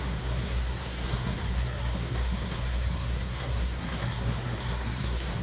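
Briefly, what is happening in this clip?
Avro Lancaster's four Rolls-Royce Merlin V12 piston engines running steadily at low power, a loud, even, low drone with the propellers turning.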